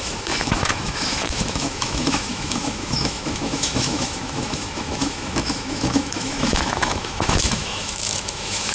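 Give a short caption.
Hand screwdriver driving screws to fasten a stand leg onto the bottom of a flat-screen TV: scattered clicks, taps and light scraping, with a few sharper knocks.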